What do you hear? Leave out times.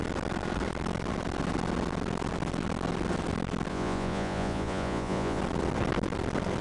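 Hughes 300 light helicopter in flight, heard from inside the cockpit: its four-cylinder piston engine and rotors run steadily with a constant drone.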